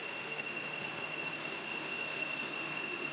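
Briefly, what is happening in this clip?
Steady, high-pitched drone of cicadas.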